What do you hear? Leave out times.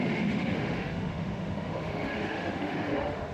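Double-deck passenger coaches rolling past close by, their wheels clattering on the track, with a high squeal coming and going.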